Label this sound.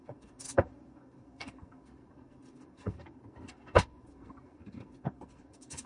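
wood handling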